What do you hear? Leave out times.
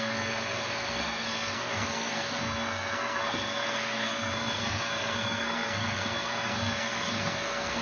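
Canister vacuum cleaner running steadily, with a constant motor whine over a rushing hiss of air, as its floor head is pushed over wood-look flooring.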